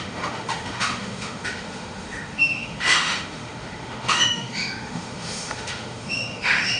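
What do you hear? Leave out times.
Bichon Frise puppy moving about and sniffing close by: scattered short scuffs, sniffs and clicks.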